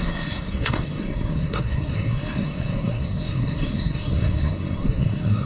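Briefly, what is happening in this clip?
Steady high-pitched insect drone over a low rumble of wind and water, broken by a few sharp clicks.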